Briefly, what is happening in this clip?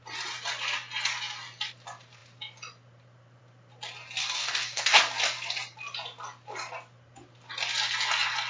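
Foil trading-card packs being torn open and crinkled, with cards shuffled and tapped onto stacks.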